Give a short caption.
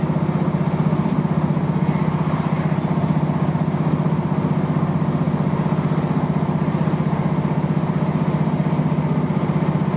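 Diesel train at speed heard from inside the passenger carriage: a steady low engine drone over the running noise of the train.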